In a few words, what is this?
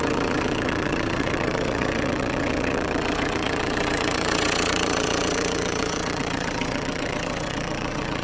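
diesel engine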